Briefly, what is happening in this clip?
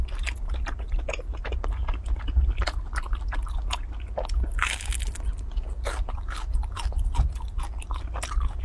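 Close-miked biting and chewing of brown sugar glutinous rice cakes (hongtang ciba): a dense run of small crackles and wet mouth clicks.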